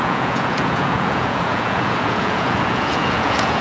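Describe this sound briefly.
Freight train boxcars rolling past: a steady rumble and rattle of steel wheels on rail.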